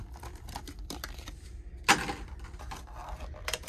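Clear plastic blister tray of a trading-card box being handled and lifted out: a string of light plastic clicks and ticks, with a louder knock about two seconds in.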